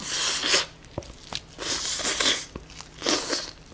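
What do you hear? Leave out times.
Close-miked chewing and biting of roast pork knuckle, a steady run of wet, sticky mouth sounds.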